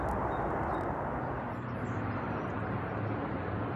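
Distant freeway traffic: a steady, even rush with a faint low hum.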